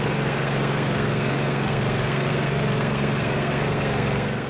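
Small engine of a red rear-engine riding mower running steadily, fading out near the end.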